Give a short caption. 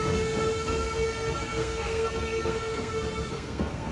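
Passenger coaches of a steam-hauled train rolling past with a steady rumble, the wheels clicking over the rail joints.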